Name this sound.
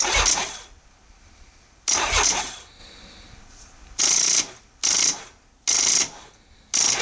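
motorcycle starter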